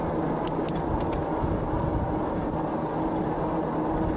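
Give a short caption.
Wind buffeting the microphone of an electric bike riding at speed, over the steady whine of a Rad Power Bikes e-bike's hub motor. The whine falls slightly in pitch as the bike slows.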